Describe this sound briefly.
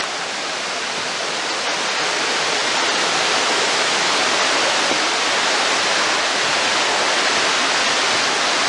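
Steady rush of water from a small waterfall cascading over rocks: a loud, even hiss-and-splash with no breaks.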